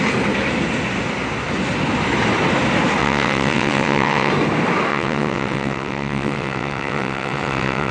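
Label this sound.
passenger train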